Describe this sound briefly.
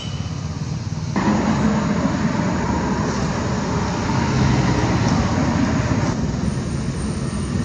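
Steady outdoor background noise with a low rumble like distant road traffic, changing abruptly several times.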